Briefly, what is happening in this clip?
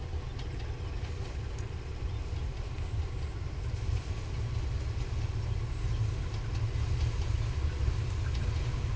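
Diesel locomotive hauling a passenger train, its engine rumble growing louder as it approaches.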